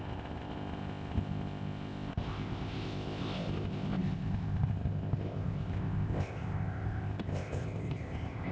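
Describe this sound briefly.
Dirt bike engines running and revving, their pitch rising and falling several times.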